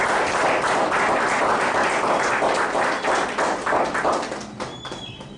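Audience applauding, the clapping thinning out near the end before it cuts off suddenly.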